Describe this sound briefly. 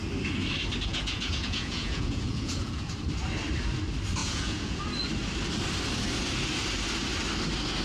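Railway goods wagons, open wagon and petroleum tank wagons, rolling past at close range: a steady rumble and hiss of steel wheels on rail.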